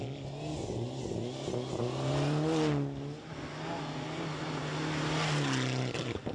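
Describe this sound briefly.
Mitsubishi Lancer Evo IX rally car's turbocharged four-cylinder engine revving hard on a gravel stage, its pitch climbing and dropping again and again through gear changes, with surges of tyre and gravel noise.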